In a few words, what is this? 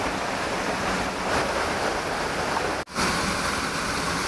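waterfall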